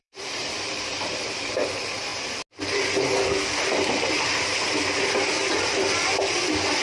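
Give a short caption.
Beef pieces in spiced masala sizzling in a pot while being stir-fried with a spatula, with now and then a sharp click of the spatula against the pan. This is the koshano stage of a beef bhuna, where the meat is browned in its masala.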